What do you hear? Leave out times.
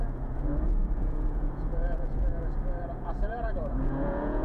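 Ferrari 458 Spider's V8 engine heard from the open cockpit with the roof down, running at a steady cruise under heavy wind rumble on the microphone.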